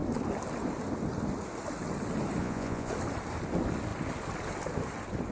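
Fast river current rushing and splashing around a small kayak running through riffles, with wind buffeting the microphone.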